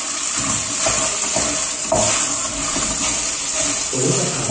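Rice and vermicelli toasting in a stainless steel pot on a gas stove, sizzling steadily while a spoon stirs and scrapes through it. A sharp clink of the spoon against the pot comes a little before two seconds in.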